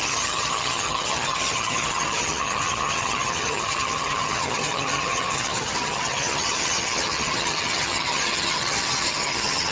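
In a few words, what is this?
water spray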